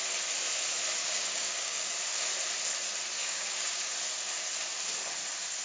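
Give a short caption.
A few knocks and utensil clatter.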